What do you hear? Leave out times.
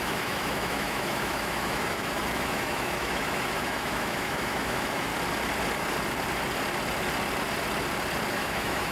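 Fire truck's diesel engine running steadily at the fireground, with a constant hiss over a low, even throb.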